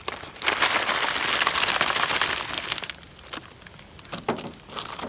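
Freeze-dried meal packaging (a foil pouch and a small plastic bag) crinkling as it is handled. It is loudest for about two seconds, starting about half a second in, then gives way to lighter scattered rustles.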